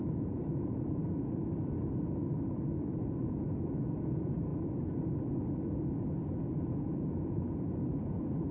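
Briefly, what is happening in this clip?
Cabin noise of a jet airliner heard from a window seat beside the wing engine: a steady drone of engine and rushing air.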